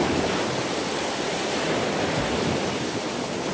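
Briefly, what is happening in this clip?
Wind buffeting the microphone over waves washing onto a sandy shore.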